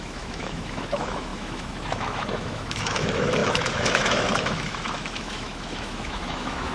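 African elephant bulls drinking at the water's edge: water splashing and pouring, louder for a couple of seconds from about two and a half seconds in.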